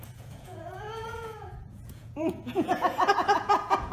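A single drawn-out, high cry about a second in, rising then falling in pitch, then a man laughing hard in quick repeated loud gasps from just after two seconds on.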